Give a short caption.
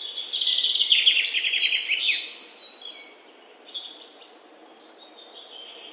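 Songbirds singing.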